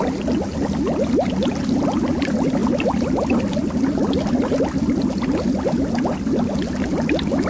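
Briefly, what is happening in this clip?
Water bubbling and splashing: a dense, continuous run of small pops and gurgles.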